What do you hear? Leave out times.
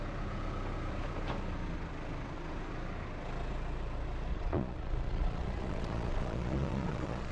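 New Holland T5050 tractor's four-cylinder diesel engine running steadily at working revs while its front-loader silage grab digs into maize silage.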